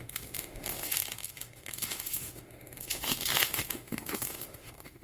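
Foil Pokémon Ancient Origins booster pack being torn open and crinkled in the hands: a dense run of crinkling and small ripping sounds.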